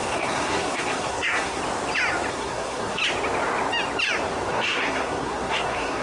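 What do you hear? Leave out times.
Dawn chorus of several wild birds: many short calls and chirps over a steady faint background hiss.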